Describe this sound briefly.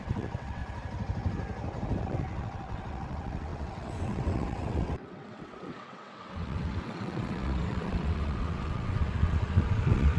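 Yezdi Adventure's 334 cc single-cylinder engine running, its exhaust note carrying as the bike is ridden off slowly.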